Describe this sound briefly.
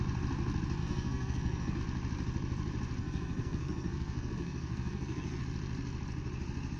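Power tiller's single-cylinder diesel engine chugging steadily under load as its rotary blades churn dry soil, slowly growing fainter.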